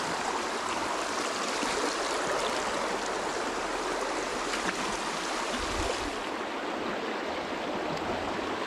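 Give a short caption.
Shallow, rocky mountain creek running over riffles and stones: a steady, even rush of water.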